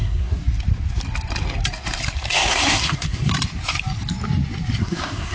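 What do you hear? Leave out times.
Irregular sharp knocks of a blade chopping sugarcane stalks into planting pieces, over a steady low rumble.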